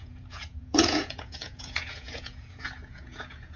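A small cosmetics package being opened by hand: a sharp click at the start, a short tearing crinkle about half a second in, then light scratching and tapping as it is handled.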